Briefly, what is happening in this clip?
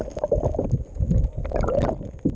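Sea water and wind on a GoPro's microphone beside a kayak.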